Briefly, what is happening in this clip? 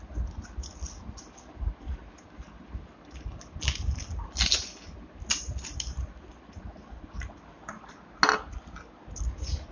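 Irregular cracks and crunches of crisp phuchka (pani puri) shells being broken open with the fingers and eaten, with close-up chewing and slurping.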